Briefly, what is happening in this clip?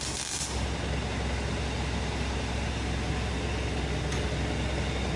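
Arc welding on a steel office-chair wheel base: a steady low hum with scattered metal clinks.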